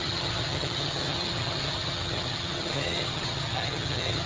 Zhongshan Rd., Magong City - In the temple
In the temple